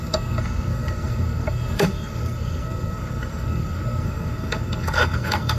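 Small clicks and knocks of plastic and metal mower parts being handled and fitted during hand assembly of a push mower. There is one sharp click about one and a half seconds in and a short cluster of clicks near the end.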